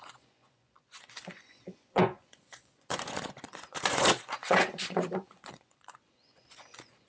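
Deck of oracle cards being shuffled and handled: bursts of cards rustling and sliding against each other, with one sharp knock about two seconds in.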